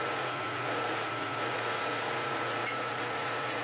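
Lionel O gauge model railroad layout running: a steady electric motor whir over a constant mains hum.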